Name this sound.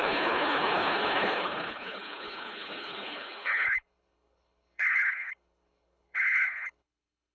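EAS tones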